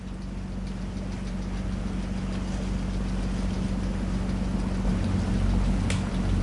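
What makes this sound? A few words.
boat engine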